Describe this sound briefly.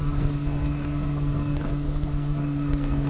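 Off-road truck's engine heard from inside the cab while driving a dirt track. The engine note climbs slowly under power.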